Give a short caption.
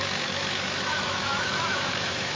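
Massey Ferguson 240 tractor's three-cylinder diesel engine running steadily under load as it drives a clay brick-making machine off its raised rear wheel, mixed with the machine's working noise.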